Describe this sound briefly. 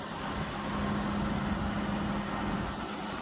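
Case IH Magnum 340 tractor's diesel engine running steadily.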